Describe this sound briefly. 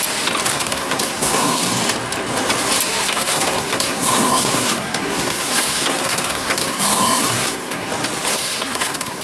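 High-speed laser printer running with a high-capacity side paper feeder, sheets being drawn in and printed in a continuous rush of paper and mechanism noise.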